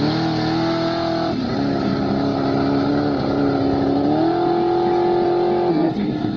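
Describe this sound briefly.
A first-generation Camaro drag car's engine runs steadily at the starting line.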